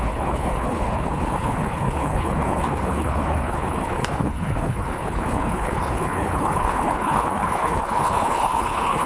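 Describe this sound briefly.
Steady road traffic noise from cars on a city road, loud and even throughout.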